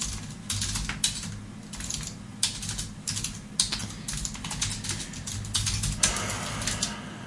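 Typing on a computer keyboard: a quick, irregular run of keystroke clicks over a low steady hum.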